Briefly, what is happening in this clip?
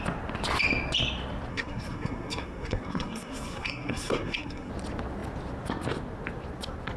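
Tennis rally on a hard court.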